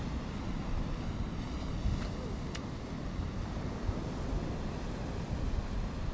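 Ocean surf breaking and washing up a rocky beach, a steady rush with wind buffeting the microphone. Two faint sharp clicks about two and two and a half seconds in.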